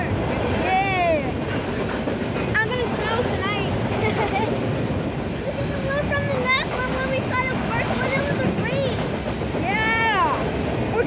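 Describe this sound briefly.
CSX freight train's flatcars loaded with garbage containers rolling past at close range: a steady loud rumble of wheels on rail. Many short, high squeals that rise and fall sound over it.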